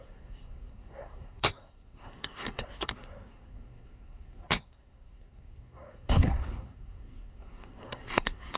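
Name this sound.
airsoft rifle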